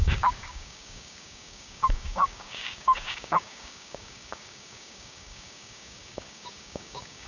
Mating season in this pond full of frogs. Hydrophones were about 30cm deep into the water, near the shore. In the last two minutes you can notice birds in the background. Croaking and squeaking. Some gain and cleanup was made in iZotope RX.
Stereo recording made with JrF d-series hydrophones into a Tascam DR-100mkiii thru Hosa MIT-129 Hi-Z adapters.